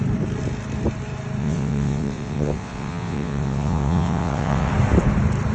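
Walk-behind petrol lawn mower running steadily while cutting grass, a steady engine hum.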